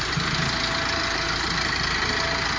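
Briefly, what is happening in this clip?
Tractor engine running steadily as the tractor drives with a mounted seed drill, with a faint whine that slowly rises in pitch.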